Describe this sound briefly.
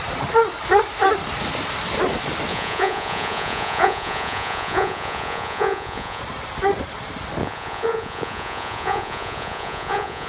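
Small auxiliary engine on a KBH hopper trailer running steadily.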